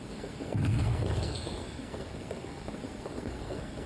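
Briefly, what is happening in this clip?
Futsal play on an indoor hard court.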